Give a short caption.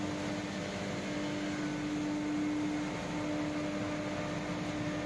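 Straw bale crushing and grinding machine (rotary cutter combined with a hammer mill) running steadily and grinding straw, a loud continuous mechanical drone with a constant hum.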